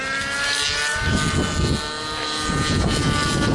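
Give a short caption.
Raptor 50 SE nitro RC helicopter flying overhead. Its Thunder Tiger .53 two-stroke glow engine and rotors whine, rising and falling in pitch as it manoeuvres.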